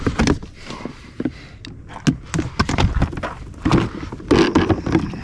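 Irregular knocks and clatter of window-cleaning tools being handled in a plastic bucket of water, with footsteps on gravel.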